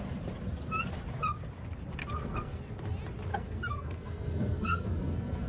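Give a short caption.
A small rental boat being driven across a lake.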